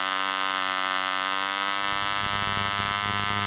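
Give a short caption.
1940s Bantam 19 two-stroke spark-ignition model engine running at high speed on a 9x6 wooden propeller, a steady high-pitched buzz.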